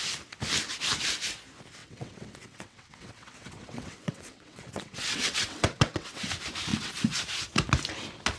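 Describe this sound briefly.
Gloved hands rubbing and patting down clothing in a body search.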